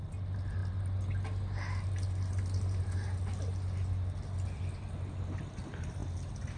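Water jetting from a push-button drinking fountain, splashing and trickling into its stainless-steel bowl, over a steady low hum.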